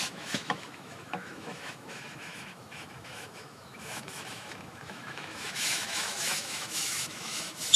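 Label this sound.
rustling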